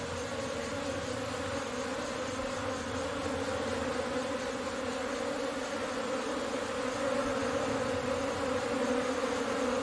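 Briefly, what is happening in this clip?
A honeybee swarm humming steadily at one pitch as the bees crowd into a crevice in a stone wall to take it as their new nest site.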